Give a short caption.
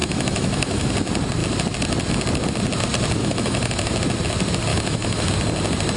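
Motorcycle engine running steadily under way, its pitch drifting a little, heard from a bike-mounted camera with constant wind and road noise.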